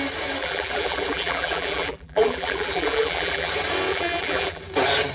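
Choppy radio static with short broken snatches of tones and voice-like sound, cutting out briefly twice, about two and four and a half seconds in.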